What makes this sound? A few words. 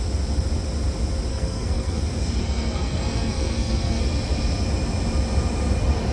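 train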